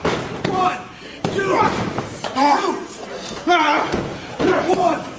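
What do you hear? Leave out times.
Wrestlers' impacts on a canvas wrestling ring.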